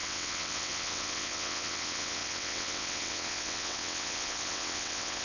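Hyper Tough 12-volt brushed cordless impact driver hammering steadily under load as it drives against a pressure test rig.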